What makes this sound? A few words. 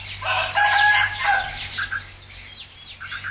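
chicken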